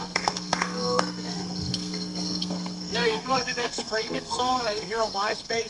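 Field crickets chirping steadily, with a low steady hum that stops partway through and faint voices talking in the background from about halfway in.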